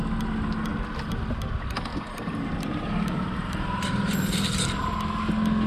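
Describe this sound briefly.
Boat's outboard motor running steadily under a haze of wind and water noise.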